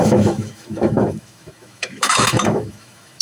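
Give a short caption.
Kitchen dishes and utensils clattering.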